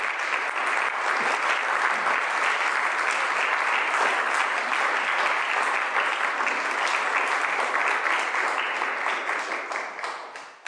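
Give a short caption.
Audience applauding. It starts suddenly, holds steady.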